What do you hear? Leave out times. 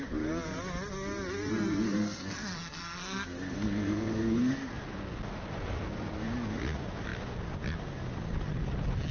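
KTM dirt bike engine under hard riding, revving up and dropping back again and again as it accelerates and shifts gear.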